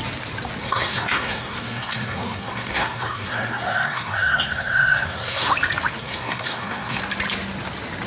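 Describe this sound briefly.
Farmyard chickens calling.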